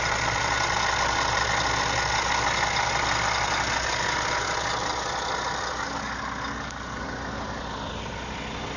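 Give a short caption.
Scania R450 truck's 13-litre inline-six diesel idling steadily, with a steady low hum.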